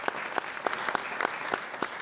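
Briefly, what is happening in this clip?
Small audience applauding, with many sharp individual claps close by.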